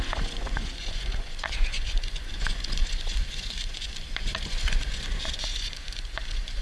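Dog sled moving over snow: a steady scraping hiss from the runners with a low rumble underneath and scattered sharp clicks and creaks, about one or two a second.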